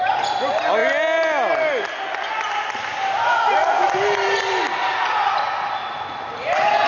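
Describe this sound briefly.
Basketball game sounds in an echoing gym.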